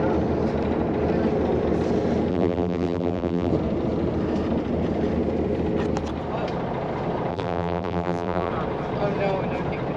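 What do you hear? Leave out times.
Bus engine and road rumble heard from inside the cabin of a sleeper bus, steady and low throughout.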